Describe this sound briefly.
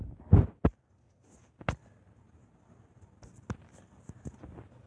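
Fingers tapping and knocking on a tablet's touchscreen as it is handled, picked up as dull thumps over a low hum.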